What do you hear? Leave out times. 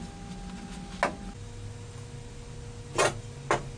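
A handmade sword being handled: five short, sharp clicks and knocks, spaced irregularly, over a faint steady hum.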